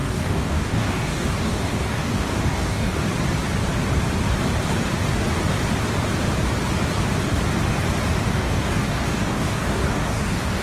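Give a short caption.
Tanaro river floodwater rushing through flooded town streets: a steady, unbroken rush of fast-moving water.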